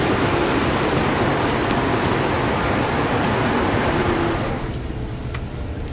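Steady, loud noise of road traffic and buses, an even rushing rumble with no distinct events, which drops to a quieter background about five seconds in.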